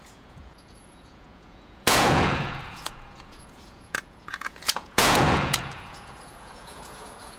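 Two gunshots about three seconds apart, each followed by a long echoing decay, with a few lighter sharp clicks between them.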